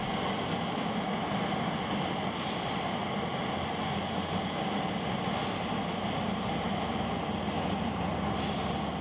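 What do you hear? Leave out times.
Turbine engine of a Bell Boeing MV-22 Osprey running steadily on the ground: an even whine over a low hum, at a constant level.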